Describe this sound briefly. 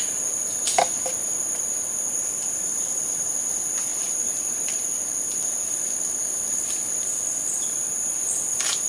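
Steady high-pitched drone of forest insects, two pitches held without a break. A few sharp clicks cut through it.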